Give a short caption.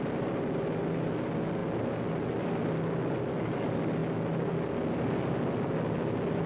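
Propeller aircraft engines droning steadily in flight, a continuous even hum with no change in pitch.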